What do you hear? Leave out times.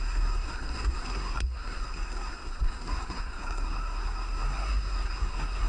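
On-board dirt bike engine running as the bike rides over rocks and wet leaves.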